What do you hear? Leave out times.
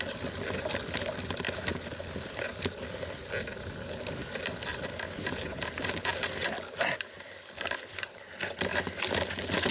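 Wind noise on the microphone and the rumble and rattle of a mountain bike rolling over a gravel track, with sharp clicks and knocks from the bike over rough ground.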